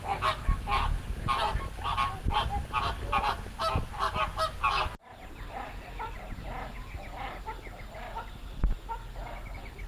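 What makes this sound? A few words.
bird flock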